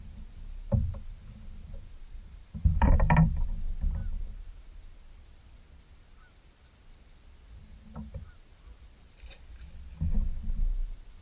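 Knocks and thumps on a plastic kayak hull as a small perch is brought aboard and handled, with the loudest clattering bout about two and a half seconds in and smaller knocks about half a second in and near the end.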